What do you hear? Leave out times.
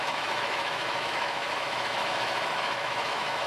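A few clicks.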